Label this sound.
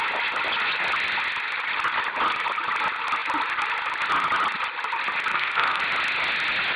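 wind and water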